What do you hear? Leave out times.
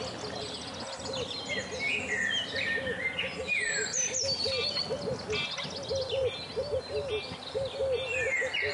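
Bird calls.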